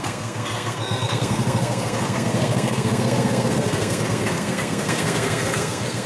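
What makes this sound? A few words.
vehicle engine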